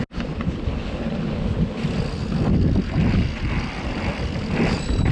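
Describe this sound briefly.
Yeti SB150 mountain bike being ridden on a dirt trail: tyres running over rough ground with the bike knocking and rattling over bumps, under wind rushing over the microphone.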